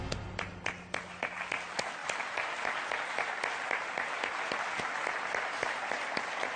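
Audience applauding, with one nearby pair of hands clapping steadily about three or four times a second over the general applause.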